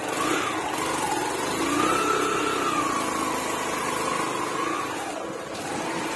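Motorcycle engine pulling away and running under way, its pitch rising and falling with the throttle.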